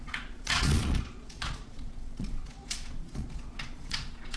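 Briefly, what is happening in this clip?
Wicker-wrapped metal frame pieces of an egg swing chair clicking, clinking and knocking together as they are fitted and fastened by hand, in quick irregular taps.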